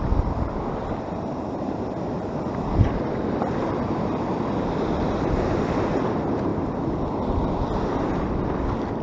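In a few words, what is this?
surf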